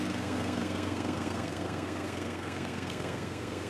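A motor running steadily, a constant low hum that does not change in pitch or level.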